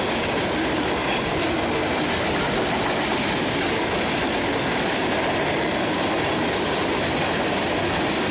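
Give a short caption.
Freight train cars (tank cars and covered hoppers) rolling past close by: a loud, steady rumble and clatter of steel wheels on the rails.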